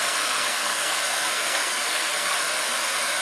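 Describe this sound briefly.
Thermwood C70 five-axis CNC router running, a steady hiss and whir with a faint high whine, as its spindle head moves.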